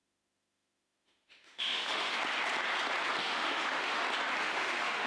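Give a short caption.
The last keyboard chord dies away into a brief silence.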